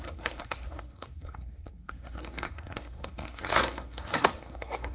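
Plastic bag of Werther's Original candies crinkling as it is handled and opened, many small crackles with a louder burst of crinkling about four seconds in.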